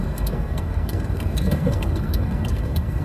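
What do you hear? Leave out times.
Inside a moving car: the steady low rumble of the engine and tyres on the road.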